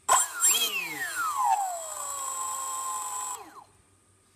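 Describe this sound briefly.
Small brushless electric motor of an RC jet boat run in short bursts on the bench.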